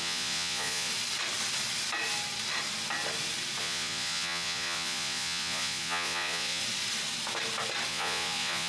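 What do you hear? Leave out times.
Sliced red onions sizzling in coconut oil in a skillet while a wooden spatula stirs them: a steady frying hiss, broken by clusters of short scraping clicks as the spatula pushes through the onions and against the pan.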